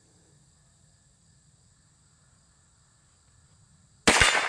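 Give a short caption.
Chiappa Little Badger single-shot break-action .22 LR rifle: a couple of sharp metallic clicks from handling the action.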